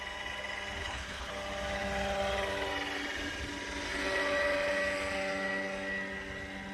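Roban AS350 Squirrel scale radio-control helicopter climbing from a low hover, giving a steady whine from its rotors and drive. The whine grows louder as the model passes close about two and a half and four and a half seconds in.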